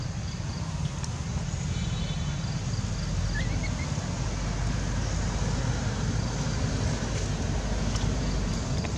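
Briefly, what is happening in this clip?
Outdoor ambience: a steady low rumble.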